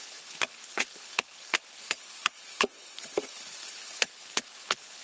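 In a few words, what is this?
hatchet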